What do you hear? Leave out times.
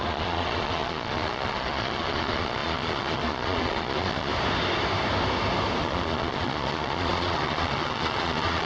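Boeing 747-8 freighter's four GEnx jet engines running at low taxi power.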